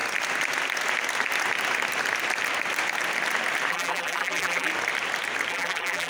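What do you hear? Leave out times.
Audience applauding.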